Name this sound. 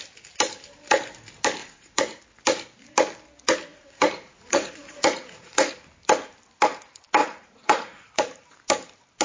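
knife chopping wood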